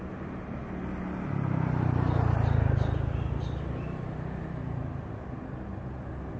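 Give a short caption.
C-130 Hercules' four Allison T56 turboprop engines running steadily while it taxis, a low continuous drone with steady tones.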